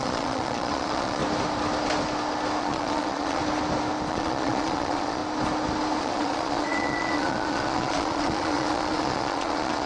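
VDL SB120 single-deck bus heard from on board while under way: a steady engine drone whose pitch creeps slightly upward, over constant road noise. A few sharp clicks or rattles come through about once every few seconds.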